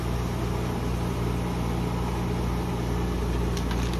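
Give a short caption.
Refrigeration unit of a rolled ice cream cold plate machine humming steadily, with a few faint taps from handling.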